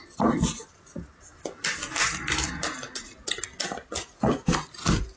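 A deck of oracle cards being shuffled by hand: a quick, irregular run of soft card slaps and rustles, with the loudest slaps near the end.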